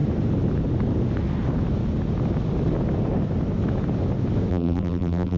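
Steady loud wind rush buffeting the microphone of a camera mounted outside on a pickup's roof rack, mixed with road noise, as the truck tows a boat trailer at about 40 mph.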